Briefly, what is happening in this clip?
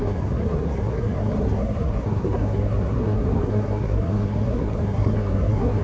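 Steady road and engine drone of a car cruising on a highway, heard from inside the cabin while driving through a road tunnel.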